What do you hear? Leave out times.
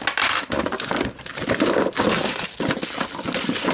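A cardboard puzzle box being cut open with a craft knife and handled.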